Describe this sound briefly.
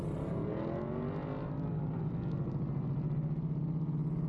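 Motorcycle engine idling.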